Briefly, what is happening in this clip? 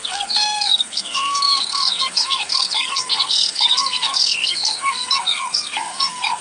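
A dense chorus of bird calls: many short chirps and whistles.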